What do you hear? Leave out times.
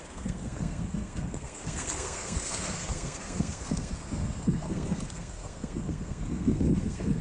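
Small sea waves lapping and washing over a rocky shoreline, mixed with wind rumbling on the microphone. The noise swells and eases irregularly, with a couple of brighter, hissing washes.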